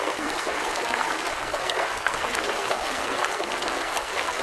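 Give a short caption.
Snowmelt mountain stream flowing steadily: a constant rushing babble with many tiny splashes.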